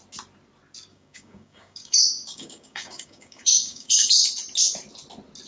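Lovebird giving sharp, high-pitched chirps: one about one and a half seconds in, then a quick run of several more a second and a half later. Faint scattered clicks come between the calls.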